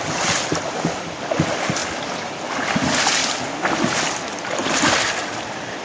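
Feet wading and splashing through shallow river water, with the steady wash of the river and a few sharper splashes, the loudest about one and a half seconds in.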